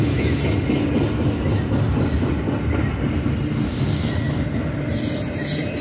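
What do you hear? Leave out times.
Double-stack intermodal container train's well cars rolling past: a steady rumble of steel wheels on rail.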